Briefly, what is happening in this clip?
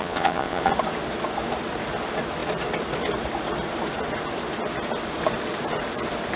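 Steady rain falling.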